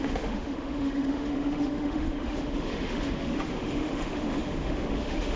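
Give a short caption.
Mountain bike rolling fast along a woodland trail.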